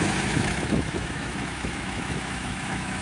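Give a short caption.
14 HP Kohler engine running a portable band sawmill as the saw head is pushed along its track.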